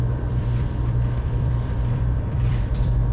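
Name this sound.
machine hum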